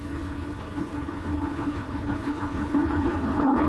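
A movie's opening soundtrack playing through computer speakers: a sustained low tone with overtones that fades in and grows steadily louder.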